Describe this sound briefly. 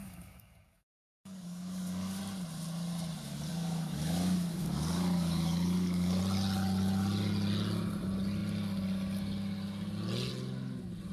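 Off-road 4x4 engines revving hard, their pitch rising and falling again and again as the vehicles work through rough scrub.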